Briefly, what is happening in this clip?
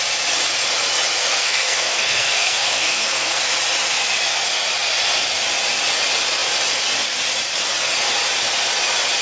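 Skymoon high-speed hair dryer blowing strongly and steadily, an even rushing hiss, shifting slightly in loudness as it is moved over wet hair.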